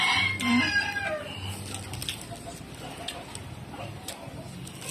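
A rooster crowing once in the first second or so, a held call that falls away at the end. Faint clicks follow.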